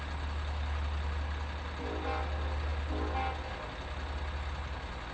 Borden Ave, Long Island City, NY, Verenigde Staten - Long Island City Railway
Zoom H4n Pro